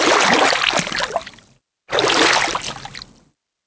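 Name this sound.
water splash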